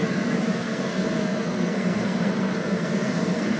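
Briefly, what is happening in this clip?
A spatula scraping and knocking against a wok as scrambled eggs and scallops are stirred and scooped out.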